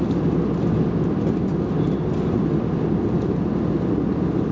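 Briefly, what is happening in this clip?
Steady cabin noise of an Airbus A319 in flight.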